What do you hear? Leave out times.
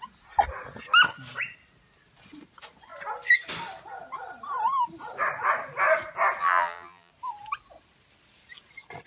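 Dogs barking in separate bursts of quick barks.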